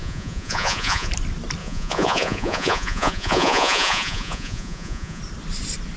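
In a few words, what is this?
water splashing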